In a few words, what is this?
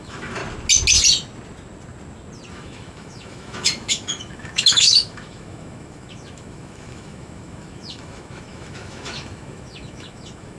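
lovebird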